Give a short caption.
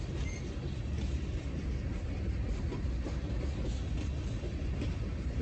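Freight cars of a CN train rolling past, a steady rumble and rattle of wheels on the rails with faint, brief squeals now and then.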